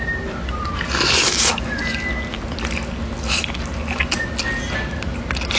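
Close-up mouth sounds of biting into a saucy braised chicken drumstick and chewing it, with scattered short wet clicks and a brief noisy burst a little under one and a half seconds in.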